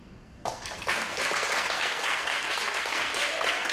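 An audience applauding, breaking out suddenly less than a second in after a brief quiet and holding steady.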